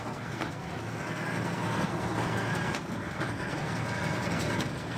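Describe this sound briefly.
Deutz-Allis 9170 tractor diesel engines working under load.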